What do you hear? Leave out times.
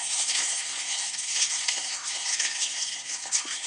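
Rain wheel sound sculpture: a metal barrel spinning on bearings.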